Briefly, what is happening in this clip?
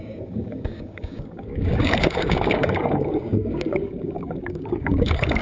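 Scuba diver's exhaled air bubbling out of a regulator underwater, in two long, loud surges.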